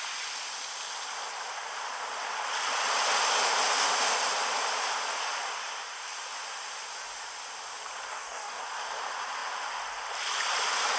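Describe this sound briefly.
Small surf breaking and washing up a sandy beach.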